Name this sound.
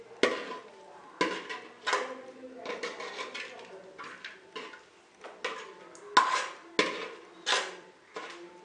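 spoon and pot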